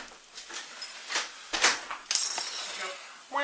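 A few light clinks and knocks on a tabletop, then near the end a single drawn-out domestic cat meow that falls in pitch, the loudest sound here.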